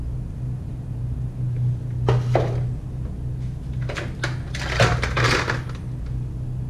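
Kitchen handling sounds: a metal tray of ice shifted, then a plastic cutting board and a chef's knife set down on a marble counter, giving a few short knocks and clatters, the loudest about four and a half seconds in. A steady low hum runs underneath.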